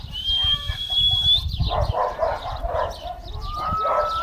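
Farmyard chickens clucking, with two long steady whistle-like tones that each flick upward at the end. The first, high and loudest, comes just after the start and lasts about a second; the second, lower, comes near the end.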